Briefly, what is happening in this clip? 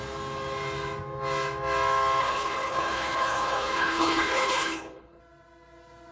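Semi trucks' diesel engines running loudly as the rigs drive past, with their air horns blowing chords of several steady tones.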